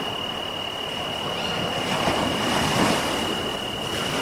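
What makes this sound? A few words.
ocean waves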